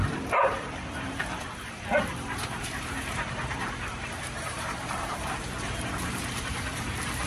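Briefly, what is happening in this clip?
A dog barking in short bursts.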